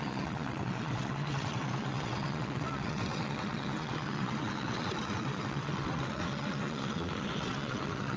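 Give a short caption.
Fishing boat engine running steadily at an even pitch.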